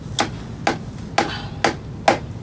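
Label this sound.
knocking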